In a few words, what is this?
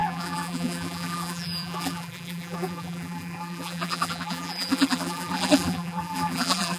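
goat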